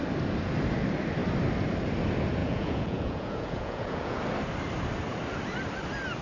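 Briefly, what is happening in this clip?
Ocean surf breaking and washing up the sand as a steady rush that swells and eases, with wind rumbling on the microphone.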